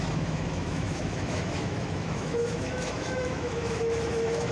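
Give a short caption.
Heavy knife strokes cutting shark steaks on a wooden chopping block, heard as faint repeated knocks. Behind them is a steady rumble of motor traffic.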